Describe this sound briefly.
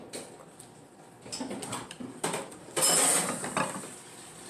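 Handling noises at a dinner table.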